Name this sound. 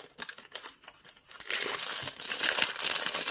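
foil wrapper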